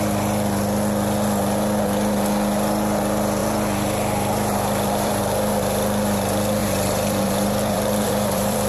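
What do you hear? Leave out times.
Walk-behind gasoline rotary lawn mower running at a steady engine speed while cutting grass.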